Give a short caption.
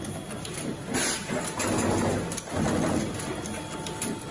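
Automatic wire cut-strip-crimp machine running through its cycle.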